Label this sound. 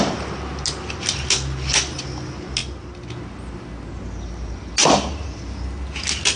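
crossbow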